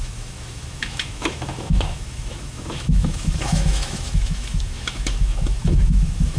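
Irregular clicks, taps and rubbery knocks of spark plug wires and their boots being handled and pushed into place by gloved hands, with a few louder knocks about one and a half, two and a half and five and a half seconds in.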